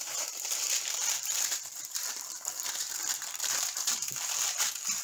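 Clear plastic bag crinkling as hands handle and move it, an irregular crackle throughout.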